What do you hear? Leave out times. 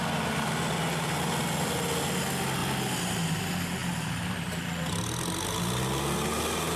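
Kubota tractor's diesel engine running steadily as it drives a rear-mounted rotary tiller through a field.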